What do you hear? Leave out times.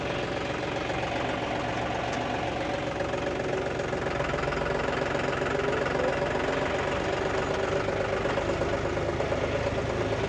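John Deere 5310 tractor's three-cylinder diesel engine running steadily at low revs, heard from the driver's seat.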